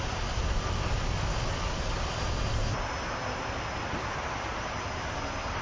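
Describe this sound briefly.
Steady low rumble of heavy diesel trucks running amid freeway traffic noise.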